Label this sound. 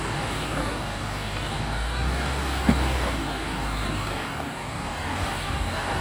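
car engine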